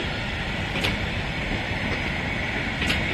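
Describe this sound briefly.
A long train of pear-shaped hopper wagons rolls slowly past over a steady rumble.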